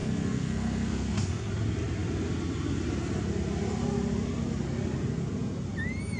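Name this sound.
traffic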